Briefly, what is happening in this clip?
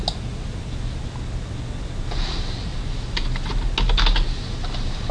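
Typing on a computer keyboard.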